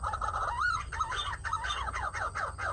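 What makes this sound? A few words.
air rifle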